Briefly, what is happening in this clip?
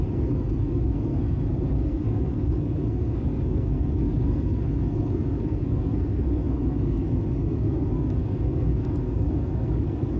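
Steady cabin noise of an Airbus A321-211 in flight: a deep, even rumble of engines and airflow with a faint steady hum above it.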